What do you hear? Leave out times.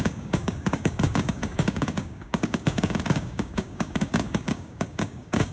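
Aerial firework shells launching and bursting in a rapid barrage.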